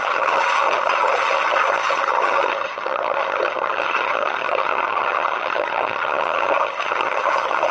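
River water rushing past in a steady, even wash.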